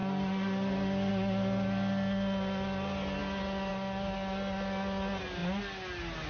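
Small two-stroke moped engine held at high, steady revs. About five seconds in its pitch drops, then it revs up and down.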